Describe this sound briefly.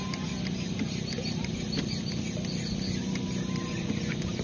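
Daiwa Joinus 1500 spinning reel being cranked to retrieve a lure: a faint, steady whir with a few light squeaks.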